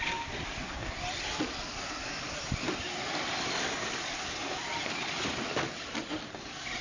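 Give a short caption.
Electric radio-controlled short-course trucks running on a carpet track: a steady high hiss and whine of motors and tyres.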